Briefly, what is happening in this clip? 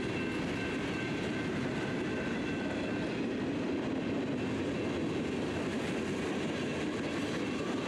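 Covered-hopper freight cars rolling by on the rails with wheel clatter.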